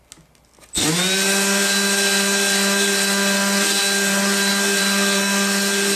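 Milwaukee M12 Fuel orbital detail sander with a brushless motor, at speed three, spinning up about a second in and then running at a steady pitch. The hiss of its 80-grit sheet sanding black paint off plywood runs under the motor.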